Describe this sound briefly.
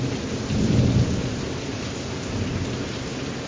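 Summer thunderstorm.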